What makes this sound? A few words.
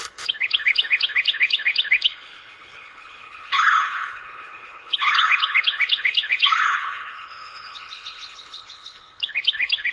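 songbird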